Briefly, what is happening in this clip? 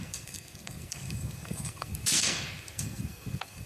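Beretta 92FS Centurion 9mm pistol firing 147-grain full-metal-jacket rounds through a SilencerCo Osprey suppressor: eight suppressed shots, each a sharp pop that dies away quickly without a long echo.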